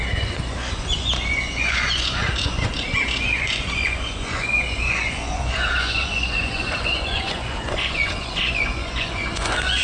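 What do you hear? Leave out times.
Birds calling and singing in the open: short chirps and twitters throughout.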